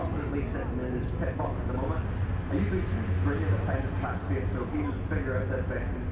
moto three free practice three ... copse corner ... olympus ls 14 integral mics ...
England, United Kingdom, 28 August 2021